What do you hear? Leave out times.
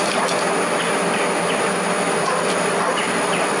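Steady outdoor insect buzz with a few faint small ticks scattered through it; the hawk itself is silent.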